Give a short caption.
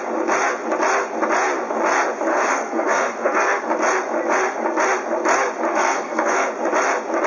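Repsol Honda MotoGP bike's V4 racing engine running steadily at raised revs.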